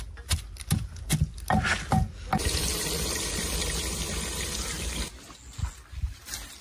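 Hands slapping flatbread dough flat between the palms, about two to three slaps a second. This gives way suddenly to a steady sizzling hiss from a pot of kofte cooking in hot oily gravy, which cuts off about two and a half seconds later.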